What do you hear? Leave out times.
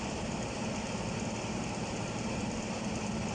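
A steady mechanical drone, like an engine idling, running evenly without change.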